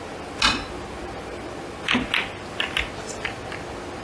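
Snooker shot: a sharp click of the cue striking the cue ball about half a second in, then two clicks of balls colliding near the middle and a few fainter clicks as the balls knock together.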